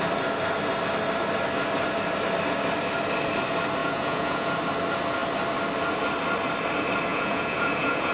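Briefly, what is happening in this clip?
Metal lathe turning a large steel sleeve while a tipped cutting tool takes a cut along its outside diameter: a steady machine hum and cutting hiss with a few held whining tones.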